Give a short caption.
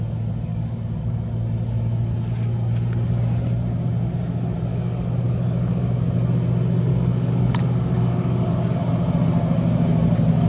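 Low, steady engine rumble of motor vehicles that swells and fades a few times, with a few faint sharp clicks.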